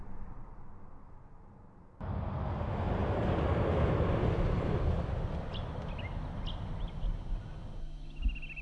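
Semi-trailer truck crossing a road bridge: a low rumble under the bridge deck dies away, then the truck's tyre and engine noise swells and fades as it passes over. A few short bird chirps and a brief trill near the end.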